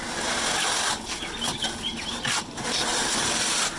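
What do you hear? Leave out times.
Steel masonry trowels scraping, rubbing and tapping wet cement mortar onto brick in irregular strokes as the walls of a septic tank are plastered.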